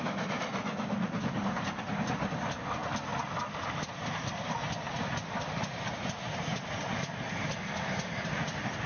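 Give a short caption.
Two double-heading 2-6-0 mogul steam locomotives, ex-GWR 5322 and ex-SR 31806.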